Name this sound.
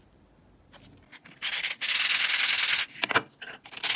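sanding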